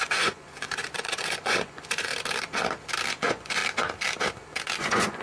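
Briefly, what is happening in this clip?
Scissors cutting through paper in irregular snips, with paper rustling and rubbing as the sheet is turned and handled.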